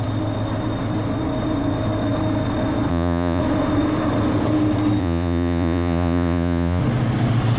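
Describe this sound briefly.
Freight train passing close by.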